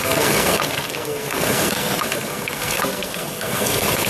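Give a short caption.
LEGO Great Ball Contraption running: plastic balls rattling and clicking through the modules and along a chain-lift conveyor, a continuous clatter with many small irregular clicks.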